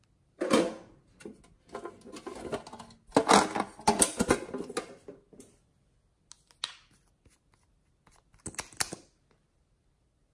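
Close-up handling of a plastic lip gloss tube and slime: several short bursts of clicking and crackling, the longest and loudest in the middle, with quiet gaps between.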